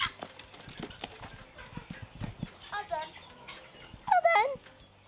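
Chickens and turkeys being herded, giving two short calls, about halfway and near the end, amid scattered scuffs and light knocks of footsteps on a dirt yard.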